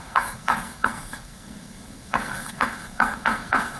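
Chalk tapping against a blackboard while an equation is written: a run of sharp taps, a pause of about a second, then a quicker run of taps.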